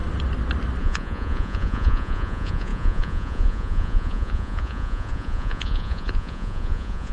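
Muffled wind and road rumble from a bicycle ride, picked up by a helmet-mounted action camera sealed in its waterproof case, with scattered light ticks throughout.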